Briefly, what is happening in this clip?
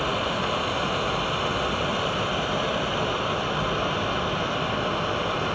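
Jet airliner engines (an Embraer 170's turbofans) running, a steady rushing noise that neither rises nor falls, with a faint high whine.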